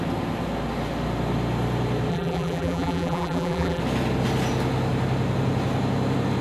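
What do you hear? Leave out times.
Mercedes-Benz Citaro C2 city bus standing with its engine idling.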